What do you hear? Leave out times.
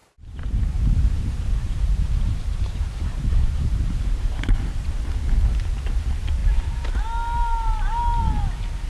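Hunting hounds of a montería pack giving short yelping cries that rise and fall in pitch.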